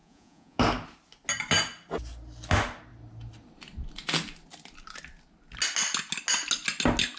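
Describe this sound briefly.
A fork beating an egg in a ceramic bowl.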